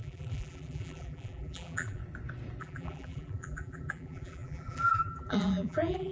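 Light taps and clicks of fingers on a tablet's touchscreen. About four and a half seconds in, a short sharp high tone, then a steady held note lasting about two seconds.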